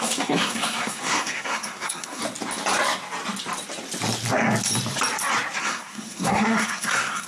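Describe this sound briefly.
Two dogs playing, making short bursts of dog noises with a few yips and growls.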